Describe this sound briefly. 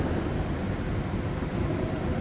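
Montreal Metro rubber-tyred train running, heard from inside the car: a steady low rumble.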